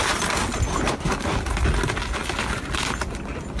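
Crunching and crackling of footsteps on packed snow and ice, densest at the start and fading, with a few faint clicks about three seconds in.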